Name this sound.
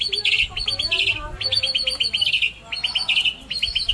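songbird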